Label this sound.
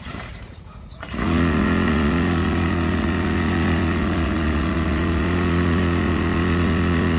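brush cutter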